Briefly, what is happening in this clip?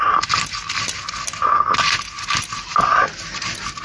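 Stone roller (nora) ground and rocked over green chillies on a stone grinding slab (shil), half-crushing them beside mustard and poppy-seed paste: a run of gritty scraping and crunching strokes.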